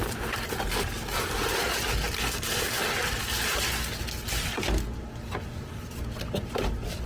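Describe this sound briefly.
Cardboard box and plastic packaging being handled as a travel hair dryer is unpacked.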